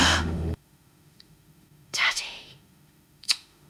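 A sharp, breathy gasp that cuts off abruptly under a second in. Then it is quiet apart from a short breath sound about two seconds in and a brief click near the end.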